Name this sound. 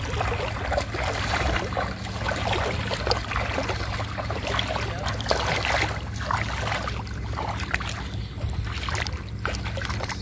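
water splashing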